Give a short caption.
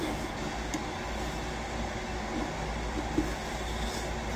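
Steady low room hum.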